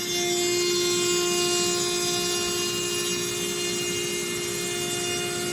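Spindle of a Zenbot CNC router running steadily with a faint, even whine as the machine makes a pass.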